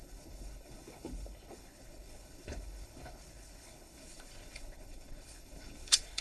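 Boat rod and multiplier reel being handled: scattered light clicks and ticks, with one sharper click about six seconds in, over a steady low rumble.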